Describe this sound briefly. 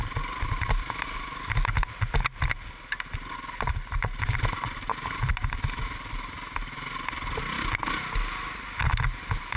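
Dirt bike engine running under way on a rough trail, heard from a helmet-mounted camera, with frequent irregular knocks and thumps from the ride over bumpy ground.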